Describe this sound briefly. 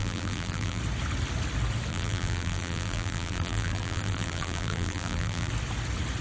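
Steady, unbroken rush of running water.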